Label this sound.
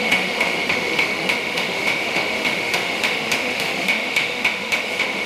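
hammer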